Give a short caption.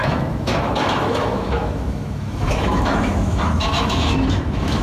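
A hydraulic excavator's diesel engine runs steadily.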